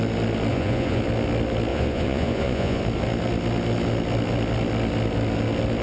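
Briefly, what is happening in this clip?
Paramotor engine and propeller running steadily in flight.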